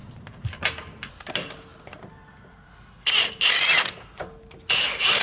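Cordless impact wrench running the unit bearing bolts into the steering knuckle in two short runs, about a second each, snugging them in only loosely. Before that, a few light metal clicks.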